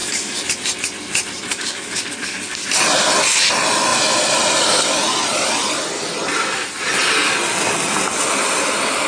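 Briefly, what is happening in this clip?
Vacuum cleaner running, its hose nozzle sucking caked dust off a vacuum filter tray; the rush of air swells and changes repeatedly as the nozzle is pressed to and drawn across the filter.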